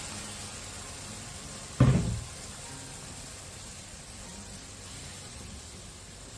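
Pepper sauce sizzling in hot oil in a frying pan, a steady hiss that slowly fades. A single sharp knock about one and a half seconds in.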